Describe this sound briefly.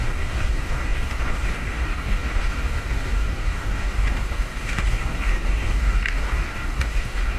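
Riding noise on a bicycle-mounted action camera.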